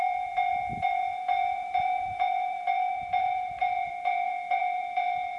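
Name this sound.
crossing bell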